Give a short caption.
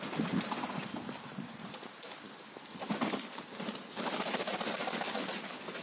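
A flock of Hungarian Giant pigeons cooing and flapping their wings.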